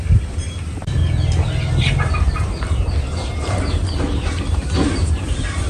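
Many short animal calls, several a second, beginning about half a second in, over a steady low rumble.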